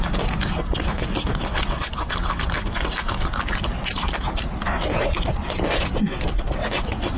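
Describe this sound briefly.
Close-miked eating sounds of fatty pork: wet chewing and lip smacking, with many small sharp clicks throughout.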